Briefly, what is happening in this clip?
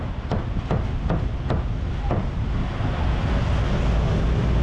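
Heavy meat cleaver chopping roast beef on a thick round wooden chopping block.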